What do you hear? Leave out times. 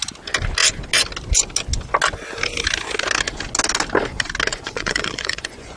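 Ratchet wrench clicking and steel parts clinking as a V-belt pulley is loosened and worked off an electric gear motor's shaft. Irregular sharp metallic clicks throughout.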